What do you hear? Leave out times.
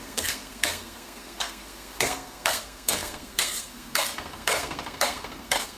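Onion, tomato and spice masala sizzling in a wide steel pan.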